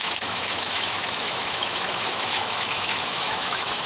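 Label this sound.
garden hose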